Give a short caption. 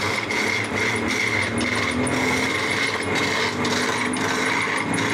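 Wood lathe running steadily with a whine, spinning a wooden blank for a charpai leg.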